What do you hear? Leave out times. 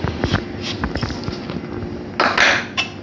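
Stainless steel serving spoon knocking and scraping against a stainless steel bowl while mixing steamed ragi vermicelli with sugar.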